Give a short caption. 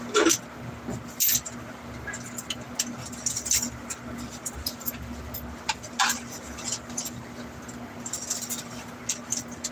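Small light clicks and rustles from hands handling a small cloth item close by, scattered and irregular.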